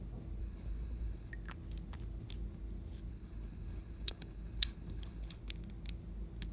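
Small plastic bottles and capsules clicking and tapping against each other as they are handled, with two sharper clicks near the middle.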